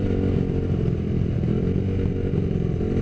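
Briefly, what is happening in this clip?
Motorcycle engine running while riding.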